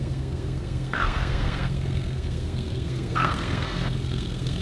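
Cub Crafters X-Cub's piston engine and propeller running steadily at low taxi power. A sharp click comes just after the start, and two short bursts of hiss come about a second in and past three seconds in.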